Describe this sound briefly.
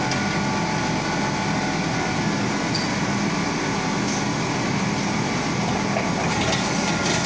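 Rear-loading garbage truck working its chain winch, hoisting a bin on two chains.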